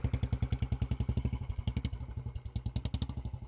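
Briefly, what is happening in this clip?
Royal Enfield Bullet single-cylinder motorcycle pulling away and riding off.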